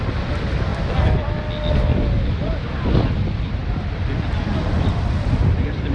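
Wind buffeting the microphone on a tour boat's open deck, over the steady rush of a huge waterfall and the boat's running noise, with faint passenger voices in the background.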